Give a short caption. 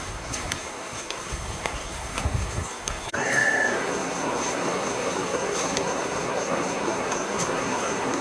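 Irregular low thumps of footsteps on a dry dirt path.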